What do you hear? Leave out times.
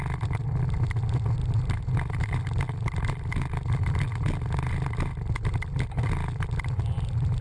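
Wind buffeting the microphone of an action camera on a moving road bike, a loud steady low rumble.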